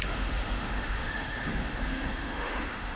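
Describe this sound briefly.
City street traffic noise with a steady low rumble. A few short, sharp high clicks cut through it.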